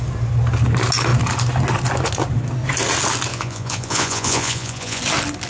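Jewellery and its packaging being handled off camera: a run of rustles and light clicks, the sharpest about half a second in and near the end, over a low hum that fades away.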